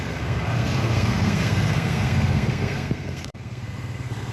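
A motor vehicle engine running, a steady low rumble over street noise, which drops out for a moment about three and a half seconds in.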